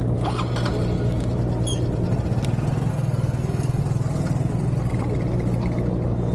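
Harley-Davidson motorcycle engine running steadily at low speed.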